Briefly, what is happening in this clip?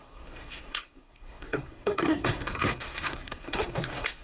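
Stainless-steel stovetop pressure cooker being worked by hand.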